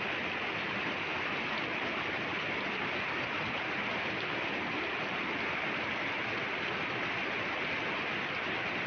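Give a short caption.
Rain falling steadily onto flooded, muddy ground: an even hiss of drops splashing into standing water.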